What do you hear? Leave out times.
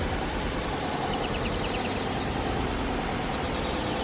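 Subalpine warbler singing faintly.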